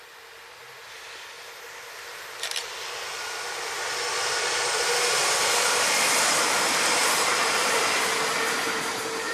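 A Siemens Desiro ML electric multiple unit (SNCB AM 08) approaching and passing at speed, its rushing wheel and air noise building for about five seconds and holding, then falling away sharply near the end. A brief pair of clicks about two and a half seconds in.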